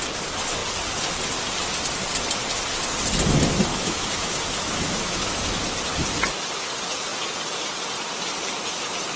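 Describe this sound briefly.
Steady heavy rain with two rolls of thunder.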